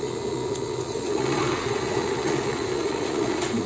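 Industrial flatbed coverstitch machine running with a steady hum.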